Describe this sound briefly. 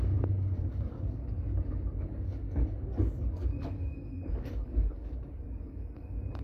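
KTM-23 tram riding along the rails, heard from inside the car by the doors: a steady low rumble with frequent knocks and clacks from the wheels and track.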